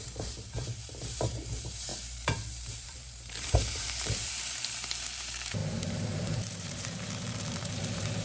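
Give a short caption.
Meat and vegetables frying in oil in a nonstick wok, sizzling while being stirred with a spatula.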